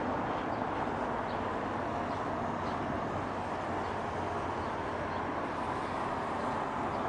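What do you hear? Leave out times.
Jet airliner engines running at takeoff power on climb-out, a loud steady roar.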